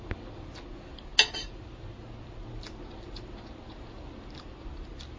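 Close-miked mouth sounds of a person eating noodles: wet chewing clicks, with a loud short crackle a little under one and a half seconds in.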